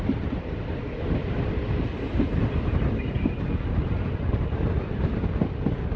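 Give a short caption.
Express train running on the rails, heard from aboard: a steady rumble with the wheels clicking over rail joints.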